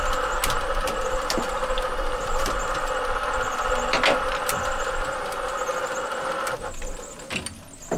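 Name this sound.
jigging machine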